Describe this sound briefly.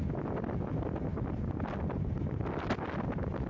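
Heavy wind buffeting the microphone aboard a moving boat, over a low steady engine drone and the rush of its churning wake.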